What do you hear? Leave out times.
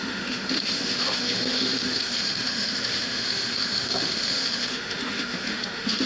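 Kitchen tap running steadily into a stainless steel sink as potatoes are rubbed and scrubbed under the stream, with a few faint knocks.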